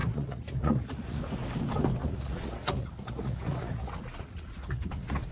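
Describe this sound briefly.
A small fishing boat's motor runs steadily while trolling, under wind on the microphone. Scattered knocks and rubs come from the rod and reel being handled close by.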